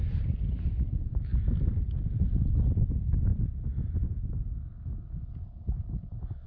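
Wind buffeting the microphone: a low, uneven rumble with a few faint knocks, and a brief rustle near the end.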